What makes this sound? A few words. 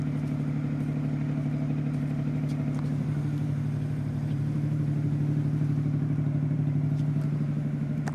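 ship engine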